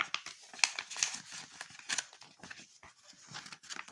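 Glossy paper catalogue pages rustling and crinkling as they are unfolded and turned by hand, in short irregular strokes.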